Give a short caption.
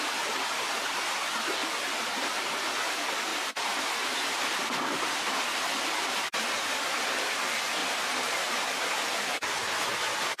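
Steady rushing of flowing river water, with a few faint rustles over it. The noise dips for an instant several times.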